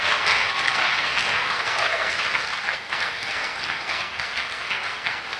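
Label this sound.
crowd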